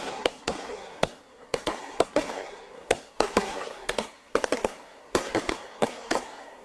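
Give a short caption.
Aerial fireworks going off: an irregular, rapid string of sharp bangs, often several in quick succession, with a hissing haze between them.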